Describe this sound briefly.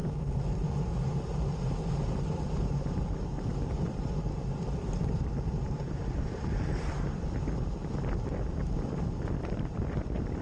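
Steady wind buffeting the microphone of a camera on a road bike moving at speed, with faint ticks here and there.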